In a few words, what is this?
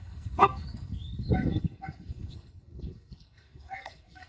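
dog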